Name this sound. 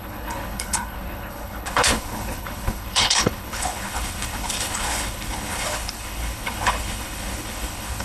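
spray bottle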